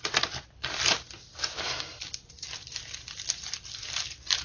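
Packaging crinkling and rustling in irregular crackles as a small wrapped item is unwrapped by hand.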